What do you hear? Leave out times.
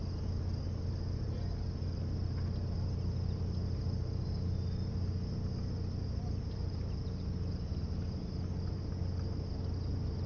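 Crickets chirping in a steady, high, even chorus over a constant low hum.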